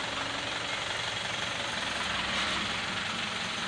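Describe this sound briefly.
Steady low mechanical rumble of running machinery.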